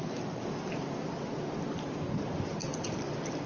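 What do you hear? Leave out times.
Raccoon chewing potato chips: faint, crisp crunches that come in small clusters with quiet gaps between them.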